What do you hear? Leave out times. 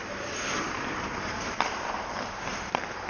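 Hockey skates scraping across the ice.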